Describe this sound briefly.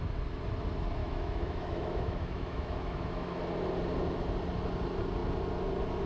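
Yamaha motorcycle engine running at a steady road speed in fourth gear, heard from the rider's position under heavy wind rumble. The engine note rises and falls gently a few times.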